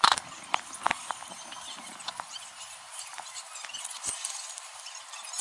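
A metal spoon tapping and clicking against foil baking cups and a ceramic plate while spooning melted chocolate into the cups: one sharp knock just after the start, then scattered lighter clicks.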